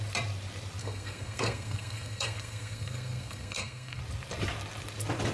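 Rice frying in a hot metal pot while it is stirred: a utensil scrapes through the grains and clicks against the pot about four times, over a low steady hum.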